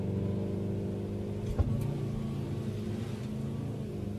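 Mitsubishi L200 pickup's engine held at high revs from inside the cab, the truck bogged in deep mud and trying to drive out. A single sharp bang just under two seconds in.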